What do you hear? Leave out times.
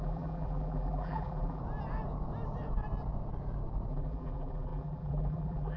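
Car engine heard from inside the cabin, over steady road rumble.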